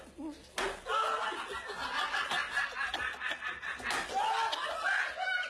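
Sharp smacks of blows landing on a person's body, the loudest about half a second in and again about three and a half seconds in, over constant shouting and laughter from a group of young men.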